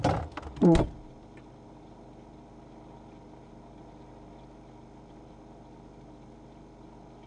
Sound effects > Human sounds and actions
Low steady hum of a refrigerator compressor in the background.
appliance, compressor, fridge, hum, kitchen, low, refrigerator